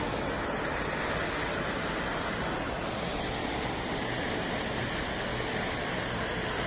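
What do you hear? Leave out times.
Steady outdoor city ambience: an even hiss-like wash of distant sound, with faint slow swells and no distinct events.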